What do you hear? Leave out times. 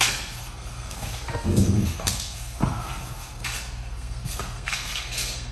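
Two Dogo Argentinos playing tug-of-war over a rope toy.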